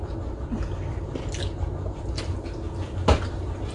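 People eating chicken wings and fries at a table: soft chewing and mouth sounds with a few light clicks and taps from handling the food, the sharpest about three seconds in.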